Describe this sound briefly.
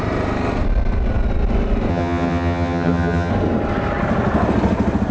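ATV engine running while riding over a snowy track.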